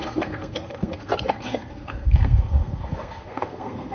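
Cane Corso dogs moving about close by: a string of short clicks and scuffles, with a brief low rumble a little past two seconds in.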